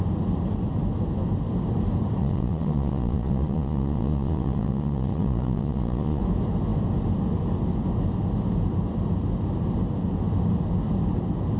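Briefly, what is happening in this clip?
Steady low rumble of engine and airflow noise inside the cabin of an Airbus A320-214, with its CFM56-5B turbofans, descending on approach to land.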